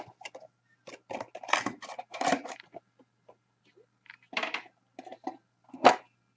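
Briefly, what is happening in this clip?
Plastic shrink wrap crinkling and tearing as a sealed Upper Deck Premier card tin is unwrapped, with scattered clicks and knocks from the tin being handled.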